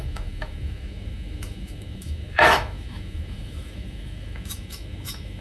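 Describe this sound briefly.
Kitchen knife cutting tomatoes on a plastic chopping board.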